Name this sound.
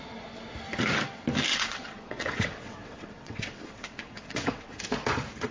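cordless drill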